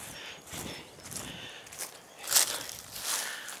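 Soft rustling and a few light scuffs, as of a person shifting on grass and dry leaves.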